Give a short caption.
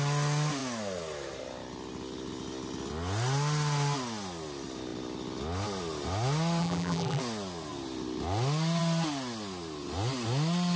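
Stihl MS250 two-stroke chainsaw bucking small cherry wood into firewood rounds.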